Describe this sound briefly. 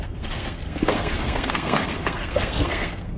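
Clear plastic garbage bags full of trash rustling and crinkling as hands pull them open and push them aside, a dense run of crackles throughout.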